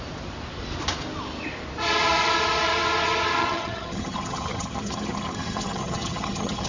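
A horn sounds a steady chord of several tones for nearly two seconds, then cuts off. About a second later, water spraying from a pipe outlet starts as a steady hiss with a low hum under it.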